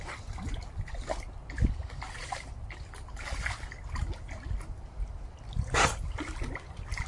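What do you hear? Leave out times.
A sprocker spaniel swimming in a pond: water sloshing and splashing around it as it paddles. There are a few short, sharper sounds.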